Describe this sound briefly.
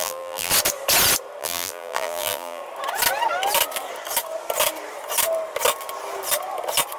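Cordless drill and impact driver run in many short bursts, drilling pilot holes and driving screws into a plywood cabinet top.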